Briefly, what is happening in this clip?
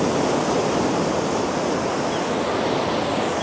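North Sea surf washing onto the beach on an incoming tide.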